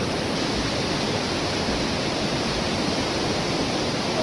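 River water rushing, a steady loud noise without breaks.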